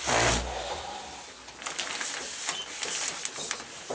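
A piano bench being set up for a child at a grand piano: one heavy low thump about half a second in, then scattered light clicks and knocks.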